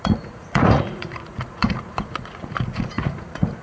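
A cleaver chopping through pork ribs on a wooden chopping board. There is a light knock, then one hard chop about a second in, followed by a series of lighter knocks and taps from the blade on the board.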